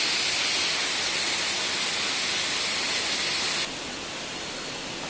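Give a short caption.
Steady, even hiss of outdoor night ambience heard from inside a tent.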